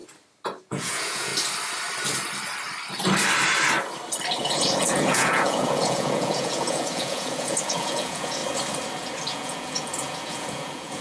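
Hot water tap turned on about half a second in and running steadily, with a louder rush of water about three and a half seconds in and a shorter one a couple of seconds later.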